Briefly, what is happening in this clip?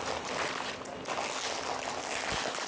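Plastic packaging bags and sheeting crinkling and rustling as they are pulled apart and handled: a dense, continuous crackle.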